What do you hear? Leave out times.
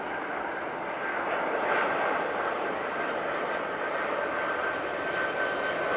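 Boeing 747 freighter's four turbofan engines on landing approach: a steady rushing jet noise that grows louder as the aircraft nears.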